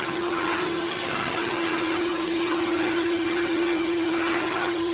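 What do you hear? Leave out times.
Ridgid 16-gallon wet/dry shop vacuum running with a steady motor whine. Irregular crackling rattles come as dry leaves and debris are sucked up the hose.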